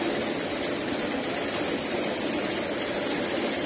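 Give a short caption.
Trommel scrubber running: a steady, unbroken mechanical noise from the turning steel drum on its support rollers and from the ore and slurry tumbling through it and pouring out of the discharge end into a chute.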